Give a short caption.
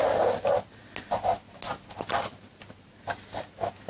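Kitten playing with a small toy on a hard floor: irregular scratches, taps and rustles of claws, paws and fur against the floor and toy.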